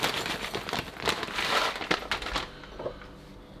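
Rolled oats poured from a plastic bag into a glass mug: a dense crackle of dry flakes and crinkling bag that stops about two and a half seconds in.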